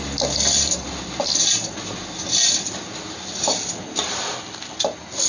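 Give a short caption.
Handfuls of roasted dals, coriander seeds and whole spices scooped from a steel plate and dropped into a steel mixer-grinder jar, rattling against the metal in about ten short, irregular bursts.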